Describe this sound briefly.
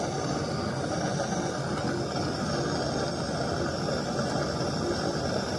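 Hose-fed gas blowtorch burning with a steady hiss as its flame heats a copper pipe tee joint to solder it. A single short tap sounds late on.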